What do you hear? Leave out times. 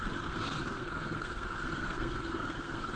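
Enduro motorcycle engine running steadily at a nearly constant speed, with a few sharp clicks from the bike or trail over the top.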